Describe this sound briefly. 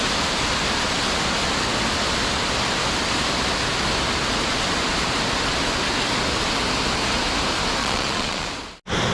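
A small waterfall pours over rock into a pool: a steady, loud rush of falling and churning water.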